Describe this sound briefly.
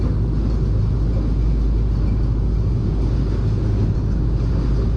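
A fishing boat's engine running steadily under way, a constant low drone, with wind noise on the microphone.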